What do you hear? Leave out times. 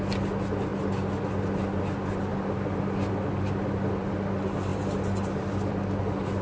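A paintbrush scrubbing wet watercolour onto textured paper in slanting strokes, a faint scratchy brushing, over a steady low electrical hum.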